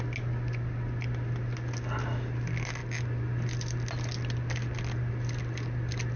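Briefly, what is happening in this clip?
Fingers picking at a plastic wrapper on a plastic action figure: scattered small clicks and crinkles. A steady low hum runs underneath.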